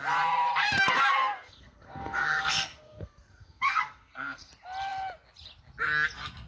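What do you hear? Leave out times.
A flock of white domestic geese honking, about eight loud calls in bursts with short gaps, some overlapping.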